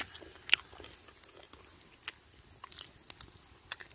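Someone chewing and biting crunchy food: scattered sharp crunches and clicks, the two loudest about a second and half a second in.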